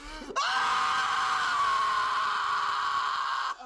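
A person screaming: one long, loud, high-pitched scream held for about three seconds, starting about half a second in and cutting off just before the end.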